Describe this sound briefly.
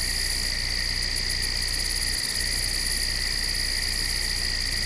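Insects trilling faintly: a steady high chorus.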